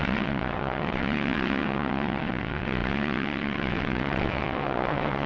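Motorcycle engines revving over a dense, steady rush of noise, the pitch rising and falling several times.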